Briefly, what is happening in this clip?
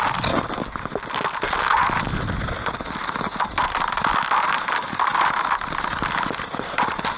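Thin, clear lake ice cracking.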